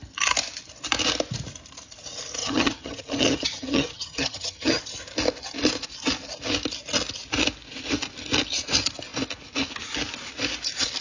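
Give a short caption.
Ice being chewed: a dense, irregular run of crisp crunches and cracks that goes on with hardly a break.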